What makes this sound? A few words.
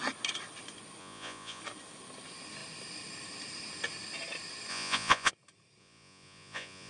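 gas stove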